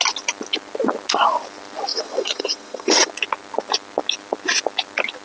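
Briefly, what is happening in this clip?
Close-up mouth sounds of a person chewing food: irregular wet smacks and sharp clicks.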